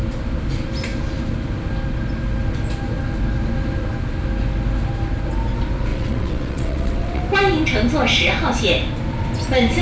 Shanghai, China - Line10 (Shanghai Metro)
Line10 (Shanghai Metro), from Wujiaochang Station to North Sichuan Road station, Binaural recording, Zoom H6+ Soundman OKM II
21 November 2013